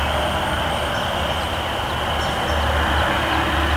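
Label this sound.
road traffic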